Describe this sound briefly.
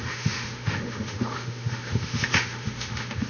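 Seven-week-old French Bulldog puppies tussling and tugging at plush toys, with quick grunts, breathing and scuffling on the blanket.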